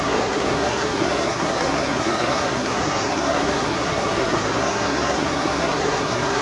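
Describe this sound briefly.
Excavator's diesel engine running steadily at a constant level, heard from inside the operator's cab.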